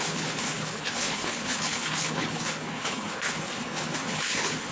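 Dried maize kernels being stripped off the cobs by hand and falling into a plastic tub: a steady rustling crackle of irregular dry clicks, with a couple of sharper clicks around three and a half and four and a half seconds in.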